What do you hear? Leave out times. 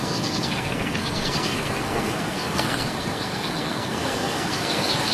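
Outdoor ambience.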